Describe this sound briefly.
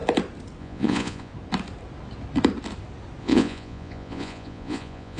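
Thin sheets of ice coated in matcha powder being bitten and crunched in the mouth.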